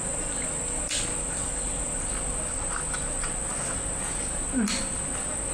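Eating with the mouth close to the microphone: two sharp wet mouth smacks while chewing fried fish, about half a second in and about four and a half seconds in. A steady high-pitched whine runs underneath.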